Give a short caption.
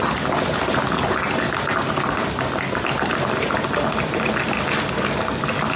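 Goat caldereta in coconut milk simmering in a pan, a steady fine crackle of small bubbles popping. The stew is cooking while the potatoes and carrots soften.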